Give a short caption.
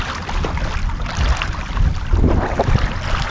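Paddle strokes splashing in lake water, with wind rumbling on the microphone.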